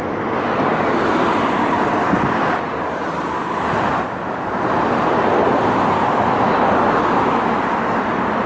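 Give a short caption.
Road traffic noise.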